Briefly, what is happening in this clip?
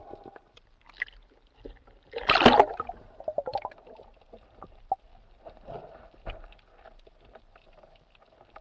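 Underwater water noise picked up by a diver's camera, broken by sharp knocks and snaps from spearfishing gear.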